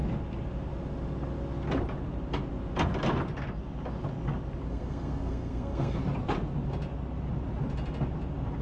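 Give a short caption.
Kobelco hydraulic excavator's diesel engine running steadily under digging load, heard from the operator's cab, with scrapes and knocks as the bucket cuts into sand and stones several times.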